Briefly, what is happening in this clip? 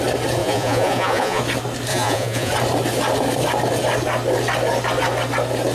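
Wooden spoon stirring a thick, sticky cocoa and coconut-milk brigadeiro mixture in a metal saucepan: continuous dense scraping and squelching, over a steady low hum.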